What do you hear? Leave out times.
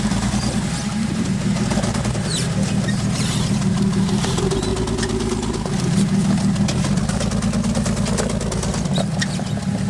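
Off-road 4x4's engine running under load as the vehicle crawls over rock and mud.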